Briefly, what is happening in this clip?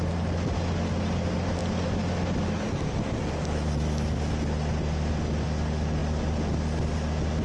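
Western Star 4800FX truck's Cummins diesel engine pulling steadily on the road, a deep even drone mixed with wind noise.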